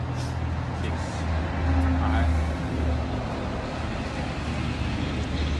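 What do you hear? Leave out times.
Road traffic.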